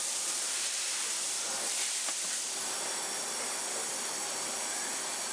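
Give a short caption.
Mori Seiki DMG DMU 50 five-axis machining center running.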